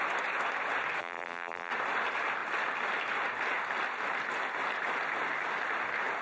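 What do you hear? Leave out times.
Audience applauding in a large hall.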